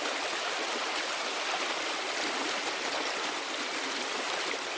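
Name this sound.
stream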